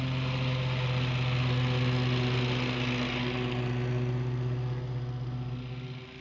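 Wright Stander X stand-on mower's Kawasaki engine running steadily with a strong low hum while the mower is ridden. The sound eases off about six seconds in.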